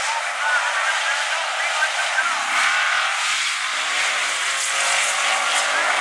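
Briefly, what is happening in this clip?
A Chevy El Camino and a Fox-body Ford Mustang drag racing.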